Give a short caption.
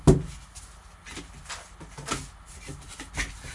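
Handling noise of a cardboard trading-card box being opened and its foam insert lifted out: scattered taps, scuffs and knocks.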